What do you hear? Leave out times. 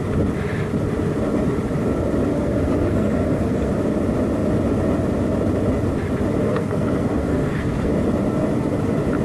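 Steady drone of a turboprop airliner heard from inside the cabin: engines, propellers and airflow running at an even level.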